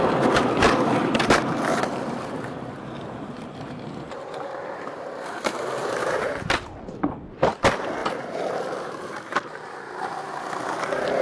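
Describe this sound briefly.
Skateboard wheels rolling on a concrete skatepark surface, with repeated sharp clacks of the board hitting the concrete in tricks and landings. The rolling noise stops abruptly now and then as one clip cuts to the next.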